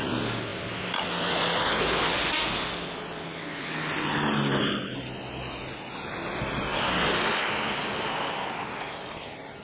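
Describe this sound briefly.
Road traffic passing close by.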